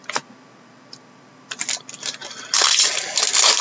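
Trading cards and their foil pack wrappers being handled at a table: a single click, then scattered sharp clicks, building to a dense, loud crackling in the last second or so.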